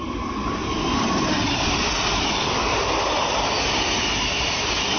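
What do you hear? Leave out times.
Double-deck electric TER regional train passing through the station without stopping: a rush of wheel and rail noise that swells, holds, and fades as it moves away.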